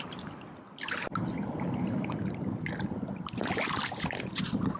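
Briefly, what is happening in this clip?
Shallow river water splashing and trickling in irregular bursts as a hand moves in it close to the microphone.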